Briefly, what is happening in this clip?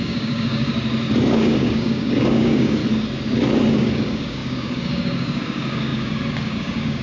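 2018 Triumph Street Scrambler 900's parallel-twin engine running through a Vance & Hines exhaust.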